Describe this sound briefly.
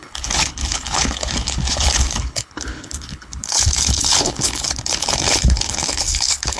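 Foil wrapper of a Topps Chrome MetaZoo trading-card pack being crinkled and torn open by hand.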